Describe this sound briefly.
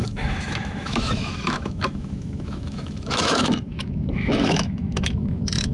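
Scattered clicks, knocks and scraping of a fishing rod and reel being handled in a kayak.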